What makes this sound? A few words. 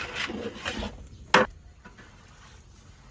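ladle in pot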